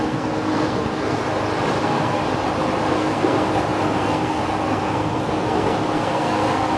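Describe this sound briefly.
Steady engine hum from a large motor yacht under way at low speed: a constant low drone over an even background hiss.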